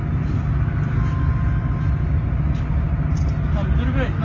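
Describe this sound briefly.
Minibus engine and road noise heard inside the cabin while driving: a steady low rumble, with faint voices over it.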